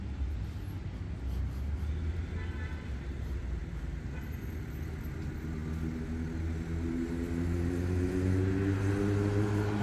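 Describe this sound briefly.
Busy street traffic: a steady low rumble of engines with several vehicles passing.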